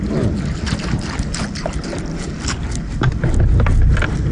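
Small scattered splashes and trickling of water, with a low steady hum coming in about three and a half seconds in.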